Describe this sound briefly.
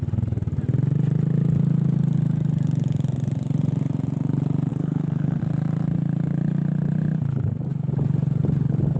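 Small motor scooter engine running steadily as it is ridden, the engine note easing off and picking up again several times as the throttle changes.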